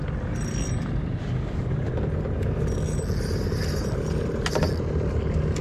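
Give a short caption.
Low, steady rumble of a boat's motor running slowly, mixed with wind on the microphone, with a few light clicks and knocks.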